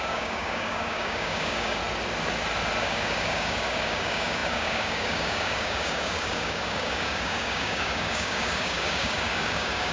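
New Holland CX combine harvester working in maize with an eight-row Geringhoff corn header: a steady, loud drone of the engine and threshing machinery under load, with the rush of the header taking in the stalks.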